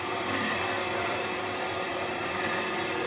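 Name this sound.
scooter engine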